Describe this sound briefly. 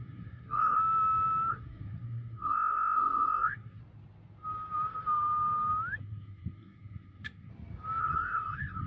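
A person whistling five held notes at a steady pitch with short gaps, several ending in a quick upward flick and the last one warbling up and down. A sharp click comes just before the last note.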